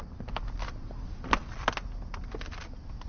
Albert St, Kingston, ON, Canada - Squirrels On My Roof
I saw a squirrel on the roof of my house so I went out to capture some of the ambience that the squirrel may hear while sitting there. I climbed out of my window onto the roof and recorded some audio.
Ontario, Canada, 18 September 2021